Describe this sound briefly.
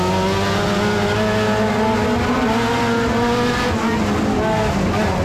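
Front-wheel-drive dirt-track race car's engine heard from inside the cockpit.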